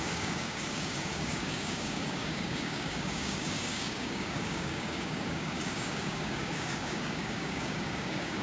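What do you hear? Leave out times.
A high-pressure water jet sprays a car's body with a steady hiss.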